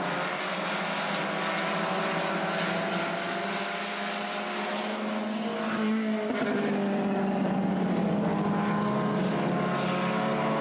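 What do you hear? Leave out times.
A pack of IMCA Sport Compact race cars, four-cylinder engines at high revs, racing around a dirt oval. Several engine notes overlap, each rising and falling in pitch as the cars accelerate down the straights and back off for the turns.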